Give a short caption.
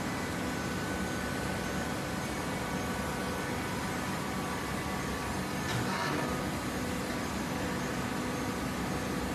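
Automatic horizontal hydraulic baler running: a steady machine hum, with a few sharp clanks and a higher whine that comes and goes.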